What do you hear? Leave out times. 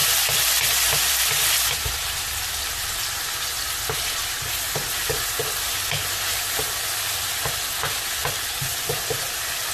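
Chopped tomatoes sizzling in hot oil with garlic and onion in an aluminium wok, stirred with a wooden spatula that scrapes and taps against the pan.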